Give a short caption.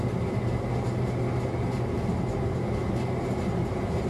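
ČD class 854 diesel railcar running along the line, heard from the driver's cab: a steady low engine drone with wheel and rail noise, and a faint high whine held throughout.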